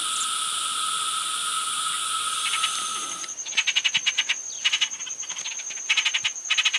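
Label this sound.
marshbird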